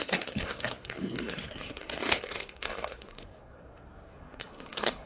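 Shiny plastic snack bag of Andy Capp's Fire Fries crinkling as it is handled and opened, with dense rustling for the first few seconds, then quieter, with a few single crackles near the end.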